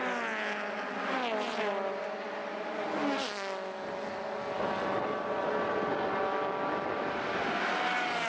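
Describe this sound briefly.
A stream of Honda four-cylinder race cars passing at high revs one after another, about ten of them, over a steady engine drone. Each engine note falls in pitch as the car goes by.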